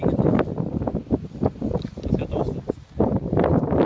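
Strong wind buffeting the microphone in uneven gusts, a deep rumbling noise that surges and drops, with a man's voice partly buried under it.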